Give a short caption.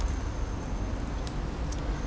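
Steady hiss of rain on a city street over a low rumble, with a few light clicks scattered through it.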